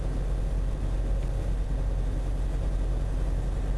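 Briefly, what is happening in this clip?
Semi truck's diesel engine running steadily at road speed, with tyre and road noise, heard from inside the cab as a constant low rumble.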